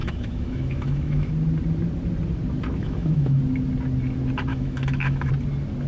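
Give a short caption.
Eating sounds.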